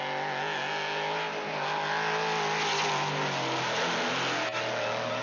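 Two drift cars' engines held at high revs through a tandem drift, their pitch wavering and dipping briefly about four seconds in, over the hiss of sliding tyres.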